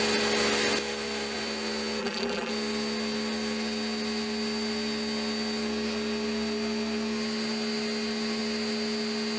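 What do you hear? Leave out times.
Karcher K1700 Cube electric pressure washer running steadily at full flow, spraying through a 3.0 orifice nozzle into a bucket: a steady motor hum and whine over the hiss of the water.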